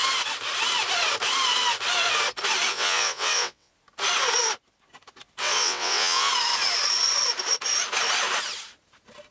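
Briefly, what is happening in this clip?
Drill press boring into a round metal bar held in a vise: a steady motor whir with a wavering whine from the bit cutting metal. It breaks off abruptly several times.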